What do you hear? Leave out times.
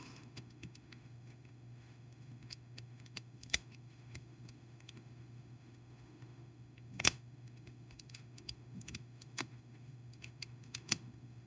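Small plastic clicks and snaps of a Bakugan Howlkor Ultra toy being folded by hand into its ball form. The faint ticks are scattered.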